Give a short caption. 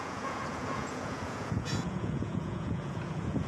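A screwdriver prying and knocking at a ceiling fan motor's metal cover.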